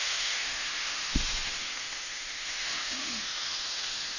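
Fish fillets frying in a very hot pan: a steady high sizzle. A single low knock stands out about one and a half seconds in.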